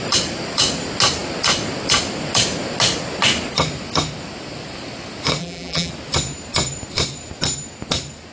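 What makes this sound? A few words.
tool strikes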